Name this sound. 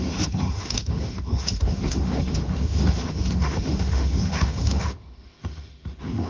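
crayon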